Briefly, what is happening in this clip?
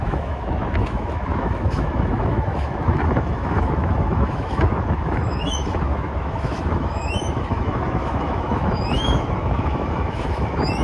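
Low steady rumble of a boat engine under way, with wind buffeting the microphone.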